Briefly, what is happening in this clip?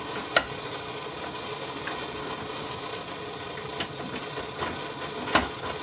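Steady background hum.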